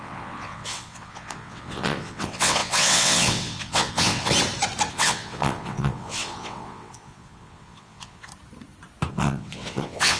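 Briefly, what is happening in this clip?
Cordless drill with a 5/16 hex bit driving hex-head roofing screws through metal ridge capping into corrugated steel sheeting.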